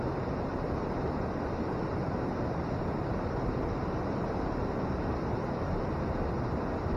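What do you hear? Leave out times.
Water pouring over a river weir and churning in the pool below: a steady, unbroken roar, heaviest in the low and middle range, with no changes.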